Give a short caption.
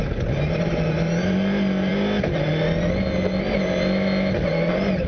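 Ford Focus rallycross Supercar's turbocharged engine revving hard, heard from inside the cabin, its pitch climbing and dropping back again and again as the car is driven through gear changes and lifts.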